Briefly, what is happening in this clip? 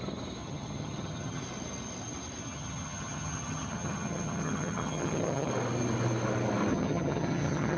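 Erickson S-64 Air-Crane firefighting helicopter flying past.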